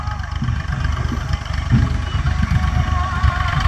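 Tractor's diesel engine running steadily at low speed as it creeps along pulling a loaded manure trolley, a low even rumble.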